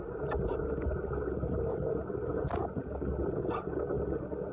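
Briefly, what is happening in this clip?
Muffled underwater rumble and sloshing from a camera submerged in water, with scattered sharp knocks.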